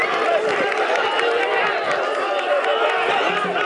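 A large crowd of men shouting and calling out at once, many voices overlapping into a steady din, as they grapple to push over a festival float.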